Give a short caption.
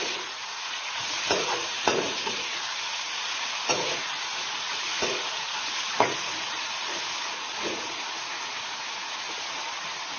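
Vegetable strips sizzling in hot oil in a metal wok, with a slotted metal spatula scraping and knocking against the pan at irregular moments as they are stirred.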